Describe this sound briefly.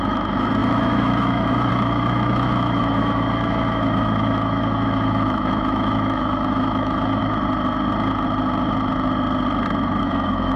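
ATV engine running steadily at slow trail speed, heard close up from the machine, its pitch staying nearly even throughout.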